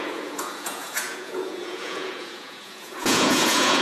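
A heavily loaded barbell, about 785 pounds of plates, dropped from lockout onto wooden blocks: a loud crash and rattle of plates and bar about three seconds in, after a few seconds of lighter noise and clicks.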